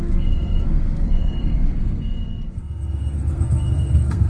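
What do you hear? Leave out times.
Tucker Sno-Cat's engine running as it drives through deep snow, heard from inside the cab.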